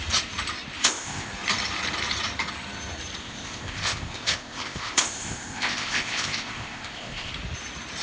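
Automatic syrup-bottle washing, filling and sealing machinery running: a steady mechanical hum with irregular sharp clacks from the mechanism.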